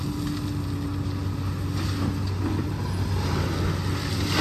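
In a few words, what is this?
truck engine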